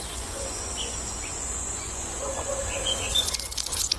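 A steady high insect trill for most of the clip, with a few faint bird chirps. Near the end a run of sharp crackling clicks starts.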